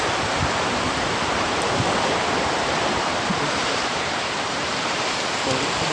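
Steady rush of choppy sea waves washing and lapping, an even noise without a break.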